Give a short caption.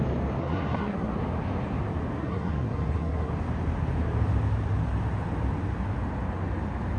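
Airbus A320's IAE V2500 turbofan engines at takeoff power as the jet lifts off and climbs out.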